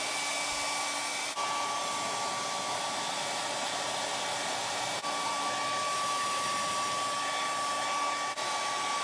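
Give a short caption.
Handheld hair dryer blowing steadily, a rushing hiss with a steady whine, aimed at a clear Lexan RC car body to dry a coat of liquid mask.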